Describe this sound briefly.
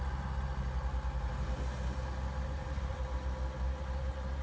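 Ferrari 812's 6.5-litre naturally aspirated V12 idling through its quad exhaust.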